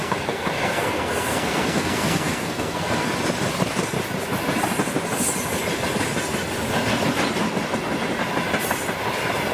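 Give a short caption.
Freight train of open gondola wagons rolling past close by, the wheels clattering steadily over the rail joints, with a faint steady whine above the rumble.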